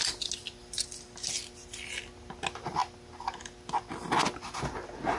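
Snap-off utility knife blade slitting packing tape on a small cardboard box, with quiet scratching and rustling of the cardboard as it is handled and a couple of sharper clicks.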